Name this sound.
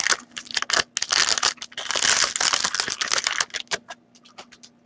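card pack wrapper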